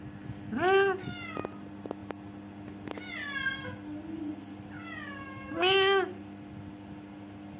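Domestic cat meowing repeatedly: several short, arching calls, the loudest about half a second in and again about five and a half seconds in, with softer calls between, over a steady low hum.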